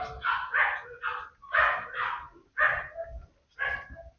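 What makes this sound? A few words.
dog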